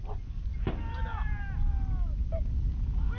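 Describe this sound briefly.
Wind buffeting the microphone, with four long, downward-sliding baying calls from hunting hounds (podencos) working the drive. After an abrupt cut the sound drops to quiet open scrubland with faint, scattered bird chirps.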